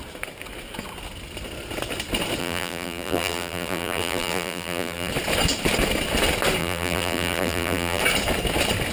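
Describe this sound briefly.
Mountain bike rolling down a dirt trail: tyres crunching over loose dirt and stones, with the bike rattling and sharp knocks as it hits bumps.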